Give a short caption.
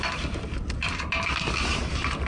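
Small metal sailboat rigging fittings at the mast base, shackles and sail slides, clinking and rattling as they are handled by hand.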